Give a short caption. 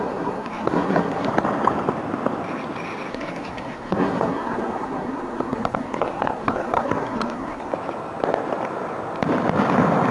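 Aerial fireworks shells bursting, heard from about a quarter mile off.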